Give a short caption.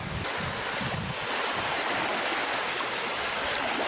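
Steady rushing of wind on the microphone over small waves washing on a lakeshore.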